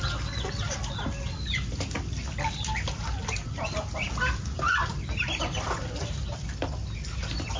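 A flock of chickens clucking, many short calls overlapping, with one louder call about four and a half seconds in.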